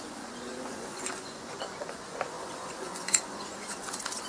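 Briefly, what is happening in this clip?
Steel bolts and spanners clinking and tapping against the steel flange plates of the poles as bolts are set and tightened by hand: an irregular string of sharp metallic clicks.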